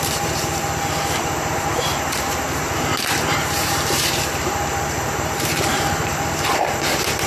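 Light clicks and rustles of hands pressing butyl tape around the shore power cord opening in the camper's siding, a few times, most of them near the end, over a steady background hum.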